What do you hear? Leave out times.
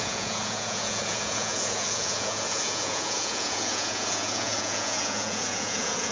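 Westland Sea King Mk42 helicopter's main rotor and twin turboshaft engines running loud and steady, with a low hum and a high turbine whine, as it hovers and climbs away carrying a jeep on an underslung sling.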